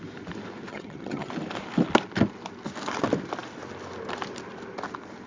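Shrink-wrapped cardboard boxes being shifted and restacked by hand: a few short knocks, the loudest about one and a half to three seconds in, with light crinkling of the plastic wrap.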